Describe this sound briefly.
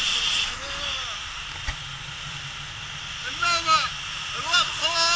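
Steady rush of air on the microphone in flight.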